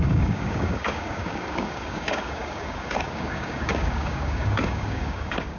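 Footsteps crunching on snow, six steps about a second apart, over a low wind rumble on the microphone.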